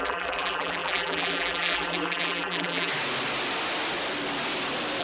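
Dirt-track race truck engines running hard as the pack goes by: a loud, steady drone with engine tones that shift a little in pitch.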